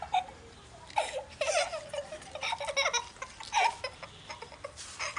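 Young girls giggling and laughing in short, high-pitched bursts, with quieter gaps between.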